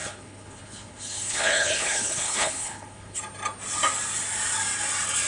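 Scriber scratching along a steel rule on sheet metal: a few rasping strokes, the longest lasting about a second and a half, with short scrapes between them.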